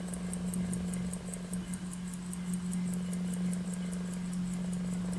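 Swiss 15-jewel lever-escapement pocket watch ticking faintly and evenly, about five ticks a second, over a steady low hum.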